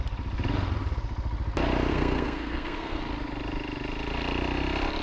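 Royal Enfield Himalayan's single-cylinder engine running with even low pulses. A knock about one and a half seconds in, after which the engine runs louder as the bike pulls away.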